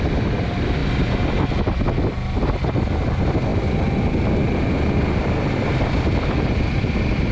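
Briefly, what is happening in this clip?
Steady running noise of a moving road vehicle, with wind rushing over the microphone.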